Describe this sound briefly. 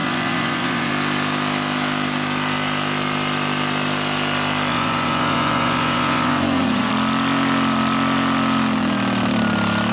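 Yamaha EF2800i generator's engine running steadily on gasoline vapour fed through a hose and ball valve.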